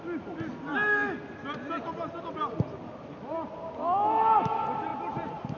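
Voices shouting calls during football play: several short shouts, a loud one about a second in and a longer held shout at about four seconds. There is one dull knock near the middle.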